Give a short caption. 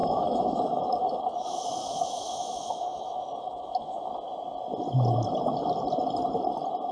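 Scuba breathing through a regulator underwater, close by.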